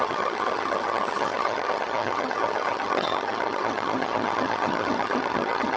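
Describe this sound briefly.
Airless paint sprayer (Ultrabest Bheem) switched on.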